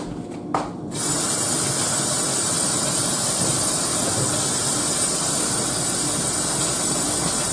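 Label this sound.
faucet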